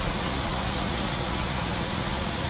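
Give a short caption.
Charcoal pencil scratching on sketchbook paper in short runs of quick strokes, several times over. A steady low hum and hiss of room noise sits under it.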